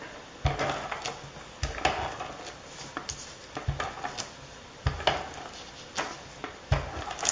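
A paper cut-out and a small hand-held craft tool being handled on a table: a string of irregular light taps and clicks, about nine in all.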